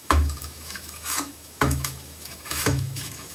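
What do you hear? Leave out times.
A hacksaw's steel frame and blade being handled and set down on a board: a handful of light knocks and clicks.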